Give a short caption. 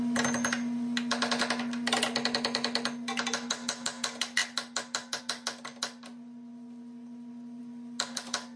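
Tool work on a lawn tractor's engine drive pulley.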